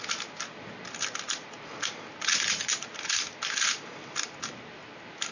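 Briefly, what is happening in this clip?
A 3x3 speedcube being turned fast by hand: bursts of quick plastic clicks and clacks as the layers snap round.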